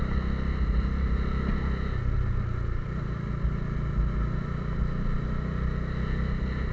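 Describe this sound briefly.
Motorcycle engine running under way, heard from the rider's own bike.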